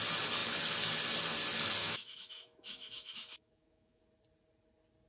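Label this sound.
running water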